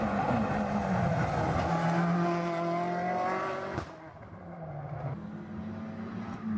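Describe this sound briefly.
Competition rally cars driven hard up a twisting mountain road, one after another, their engines revving high, dropping off into the bends and climbing again as they accelerate out.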